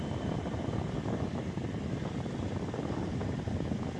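Steady rushing of a 2024 Chevrolet Suburban's cabin air-conditioning blower, with both climate zones set to LO for full cooling.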